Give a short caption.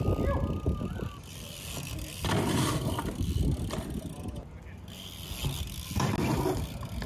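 BMX bike riding on concrete: tyres rolling.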